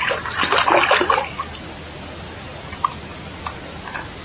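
Hooked pike thrashing at the surface close to the bank, splashing water in a rapid cluster of splashes that dies away after about a second and a half. A few faint clicks follow.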